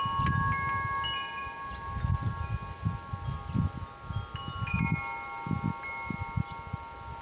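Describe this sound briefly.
Wind chimes ringing.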